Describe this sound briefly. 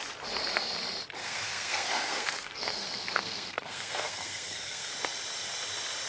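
Inflatable sleeping pad being blown up by mouth: long hissing breaths of air rushing into the valve, about seven of them, one after another with short pauses between.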